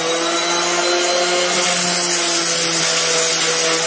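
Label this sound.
orbital sander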